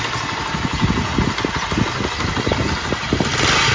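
Small motorcycle engine idling, with an even pulse of firing strokes that grows a little louder near the end.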